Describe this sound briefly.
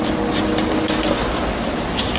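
Handling of paper and a Faber-Castell marker on a journal page: small clicks and taps, short rustles of paper, and the marker scratching on paper.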